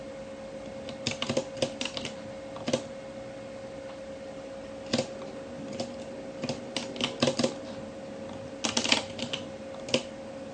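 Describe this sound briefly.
Keystrokes on a computer keyboard with round typewriter-style keys, sharp clicks coming singly and in short irregular runs with pauses between, over a steady faint hum.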